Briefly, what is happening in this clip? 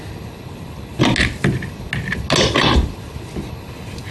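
Scattered metal clinks and knocks from a T-handle spark plug wrench turning a freshly gapped spark plug into a Stihl MS250 chainsaw's cylinder.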